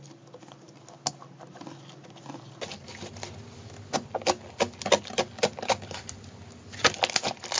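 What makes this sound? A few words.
slime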